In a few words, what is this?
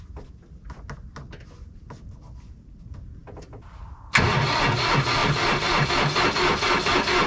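tractor engine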